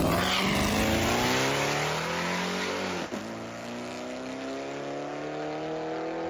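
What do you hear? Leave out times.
Corvette C7's V8 launching hard off the drag-strip start line.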